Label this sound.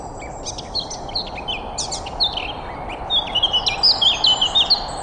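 bird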